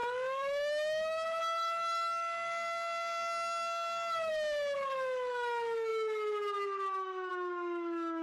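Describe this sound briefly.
Federal Signal Model 5A fire siren sounding a wail.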